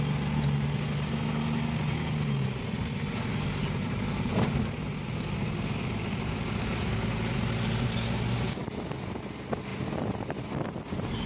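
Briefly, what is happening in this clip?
Cabin sound of a Hindustan Ambassador taxi driving through city traffic, its engine running with a steady low hum. Other vehicles' horns toot several times.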